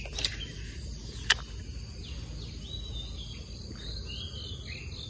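Pondside ambience: a steady high drone of insects with birds chirping in short calls through the second half. A single sharp click about one and a half seconds in, with a fainter one about half a second in.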